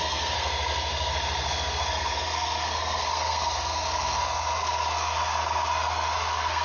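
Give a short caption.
A radio-controlled model vehicle running steadily, giving an engine-like hum with a constant mid-pitched whine.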